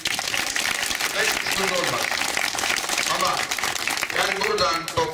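Audience clapping, a dense patter of hand claps that runs for about five seconds and gives way to speech near the end.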